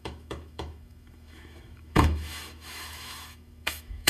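Handling noise on a work surface: a few light knocks and clicks, then a rubbing noise lasting about a second and a half, then two more clicks.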